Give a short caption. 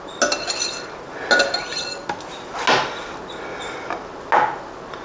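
Kitchen knife chopping onions on a cutting board.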